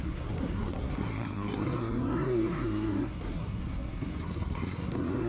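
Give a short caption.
Off-road motorcycle engine running hard as the bike is ridden, its pitch rising and falling over and over as the throttle is opened and closed.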